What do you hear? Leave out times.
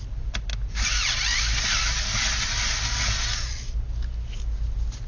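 Electric screwdriver backing out small laptop battery screws.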